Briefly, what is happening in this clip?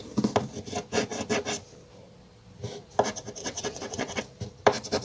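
A crossword scratch-off lottery card being scraped with a small round scraper to uncover letter squares. It comes in two bouts of quick rasping strokes.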